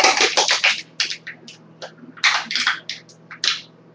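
Aluminium drink can being crushed by hand, crackling and crinkling in quick bursts through the first second and again from about two and a half seconds in, stopping just before the end.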